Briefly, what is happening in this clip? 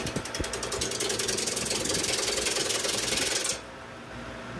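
Bowl gouge cutting a rough maple bowl blank spinning on a wood lathe: a loud scraping hiss with a fast, even ticking.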